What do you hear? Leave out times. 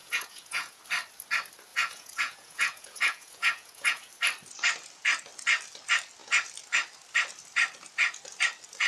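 Fire breath (pranayama).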